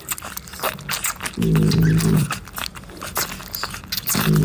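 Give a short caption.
A puppy suckling at its mother's teat, a run of quick wet sucking and smacking clicks.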